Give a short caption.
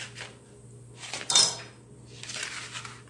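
A few light clicks of a table knife and wooden skewer against a plate.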